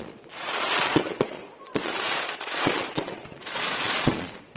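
Aerial fireworks bursting: a string of sharp bangs every second or so, with the crackling of glittering stars filling the gaps between them.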